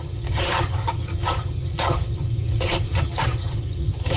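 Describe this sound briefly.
Kitchen knife shredding cabbage on a plastic cutting board.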